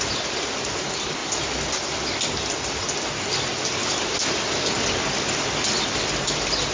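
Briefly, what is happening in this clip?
Steady rain falling, with many short sharp ticks of drops striking hard surfaces close by.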